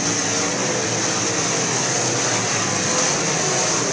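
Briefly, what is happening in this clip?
A field of southern sport mod dirt-track race cars racing around the oval, their engines a loud, steady, dense din with no single car standing out.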